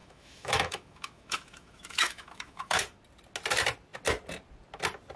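Cassette handled and loaded into a clock radio's cassette compartment: a run of sharp plastic clicks and clacks, irregularly spaced, the loudest about three seconds in.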